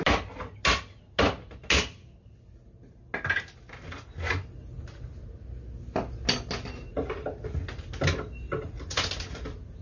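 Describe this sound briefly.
Sharp, irregular wooden knocks and clatters as solid oak furniture panels are pried and pulled apart by hand and with a flathead screwdriver, the nailed joints giving way.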